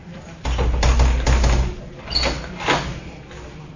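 A burst of knocking and rubbing with a dull low rumble, about a second long, followed by two shorter knocks.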